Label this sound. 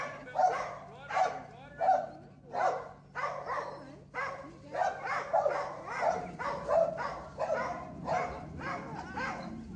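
dog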